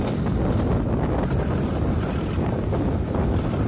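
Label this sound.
train horn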